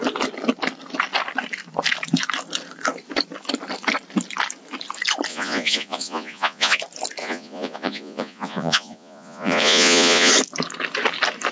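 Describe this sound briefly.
Close-miked eating of spicy malatang hot pot: wet chewing and smacking, with several longer, louder slurps of noodles and broth and the clink and scrape of chopsticks and a wooden spoon.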